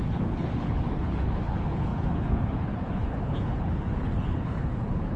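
Steady road and traffic noise recorded while travelling along a road, with a strong low rumble.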